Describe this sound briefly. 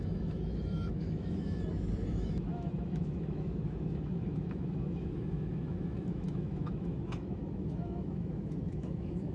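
Airliner cabin noise after landing: a steady low drone from the engines, with scattered light clicks.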